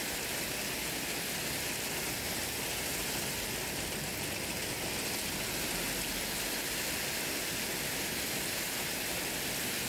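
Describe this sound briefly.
Heavy rain pouring down on a road, a steady hiss, mixed with the tyres of passing cars on the wet road.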